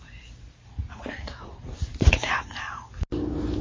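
Soft whispered speech, murmured too quietly for words to be made out. About three seconds in it cuts off abruptly and a steady low hum takes over.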